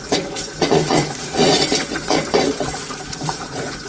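Handfuls of sliced onion being dropped into a metal pot of chicken, with a series of short knocks and clinks of hand and bowl against the pot.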